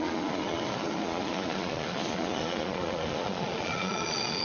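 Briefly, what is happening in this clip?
London Underground D Stock train pulling out along the platform: a steady rumble of wheels on rail under a traction-motor whine that rises in pitch as it picks up speed.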